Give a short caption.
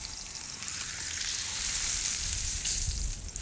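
Pork chops sizzling in hot oil on a cast-iron grill pan over wood-fire embers.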